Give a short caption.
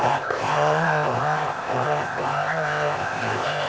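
STIHL chainsaw with a new chain ripping lengthwise through a Bornean ironwood (ulin) log, the engine running steadily under cutting load.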